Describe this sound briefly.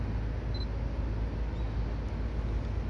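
Steady low rumbling background noise of an outdoor railway station with no train passing.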